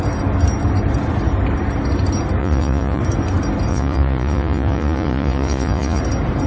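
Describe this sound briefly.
Steady low outdoor background rumble with faint light clinks now and then.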